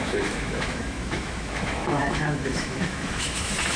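Steady low hum of a large meeting hall, with faint, indistinct murmured talk.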